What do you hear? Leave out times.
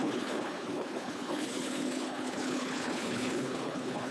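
Centroid CNC machining center running, with a steady mechanical drone as its spindle head moves into position.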